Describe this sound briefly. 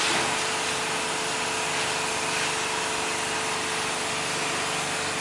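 Pressure washer jet spraying water onto a car's bodywork: a steady, dense hiss over a steady machine hum. The hiss swells louder several times as the jet plays across the panels.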